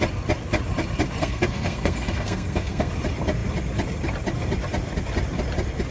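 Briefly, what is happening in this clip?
Steam engine running.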